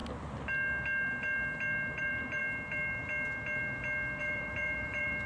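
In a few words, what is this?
crossing bell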